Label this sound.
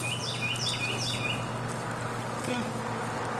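traffic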